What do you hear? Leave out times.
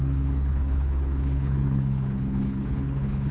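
An engine running steadily at a constant idle: a low, even hum that holds one pitch.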